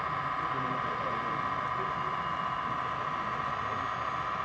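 Steady drone of a sound-fitted model ČD class 810 railbus's diesel engine sound, running without change, over a low murmur of people talking.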